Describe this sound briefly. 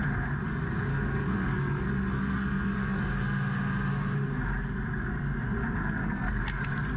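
Off-road race vehicle engine running hard at high revs, its pitch stepping up and down as it accelerates and eases off.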